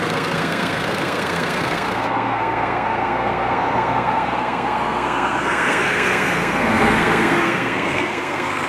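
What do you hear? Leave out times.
Road traffic on a highway: cars and trucks driving past, the rushing tyre and engine noise swelling and fading as each vehicle goes by, several times over.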